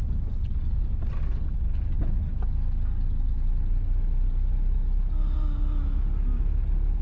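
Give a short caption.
Steady low rumble of a 1990 Volkswagen Parati driving slowly, heard from inside the car: engine and road noise.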